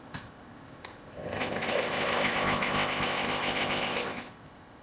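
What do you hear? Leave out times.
Domestic electric sewing machine running in three bursts, stitching a zigzag seam.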